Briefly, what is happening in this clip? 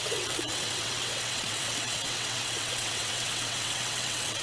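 Underwater hydrophone sound: a steady low hum and hiss.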